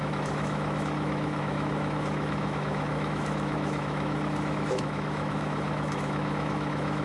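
A heavy truck's diesel engine idling steadily, an even, unchanging hum.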